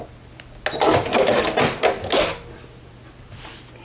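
Sewing machine stopping at the start, then a few sharp clicks and a cluster of clicks and light knocks over about a second and a half as the quilted fabric is freed from the machine and handled.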